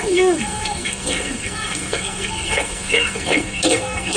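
Chickens clucking, with a few sharp clicks of a metal spoon against a wok being stirred about three seconds in.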